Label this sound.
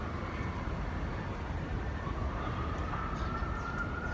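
siren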